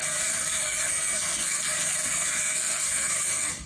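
Kitchen tap running steadily onto a paper towel held in the stream over a ceramic sink, soaking it wet; the flow stops just before the end.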